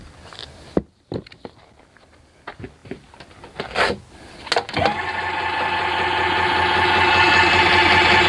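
Electric motor of a Glide 'n Go XR power seat lift starting about five seconds in and running steadily, slowly getting louder. Before it, a few light clicks and knocks from the lift's seat and parts being handled.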